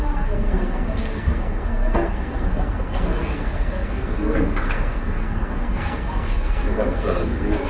Porto, Praça da Libertade, cafè